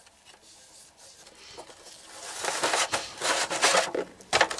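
A metal oil-filter canister being handled and fitted back onto its filter head in an aluminium foil drip pan: scraping, crinkling and small clicks. It is faint at first and grows louder about halfway through.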